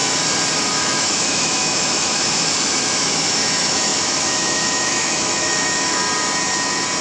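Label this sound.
hydraulic machinery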